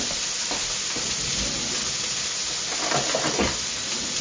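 Chicken searing in hot olive oil in a stainless steel skillet, sizzling with a steady hiss, with a few small pops about three seconds in.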